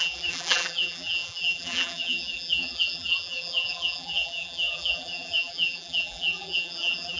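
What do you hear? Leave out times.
Night call of a leaf insect (Phyllium pulchrifolium), the 'ciang ciang' call.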